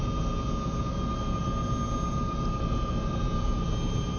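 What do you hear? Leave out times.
Helicopter in steady flight: a constant low rumble with a steady high whine over it.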